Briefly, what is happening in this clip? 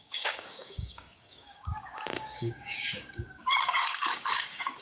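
Chainsaw guide bar and chain being handled and fitted by hand.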